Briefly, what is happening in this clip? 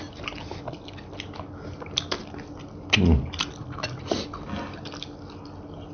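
Spoons clinking now and then against ceramic bowls and plates during a meal, with a little chewing.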